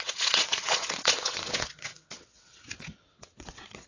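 A Pokémon Scarlet & Violet foil booster pack crinkling and tearing as it is ripped open, for about two seconds. After that there are only a few faint clicks of cards being handled.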